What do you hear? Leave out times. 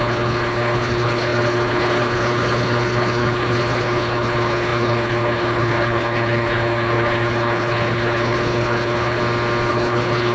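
Electric motor and propeller of a flying wing in flight, heard from on board: a steady droning hum made of several tones.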